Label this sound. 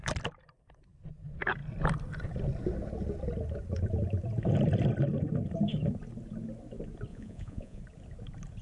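water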